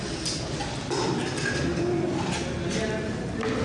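Two sharp clicks, about a second in and again near the end, from test-lead clips and cables being handled while they are connected to batteries, over faint room noise.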